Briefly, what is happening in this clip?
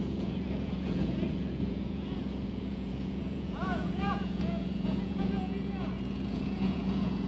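Fire truck engine running steadily at a constant pitch, powering the pump that feeds the hose lines, with voices calling out now and then.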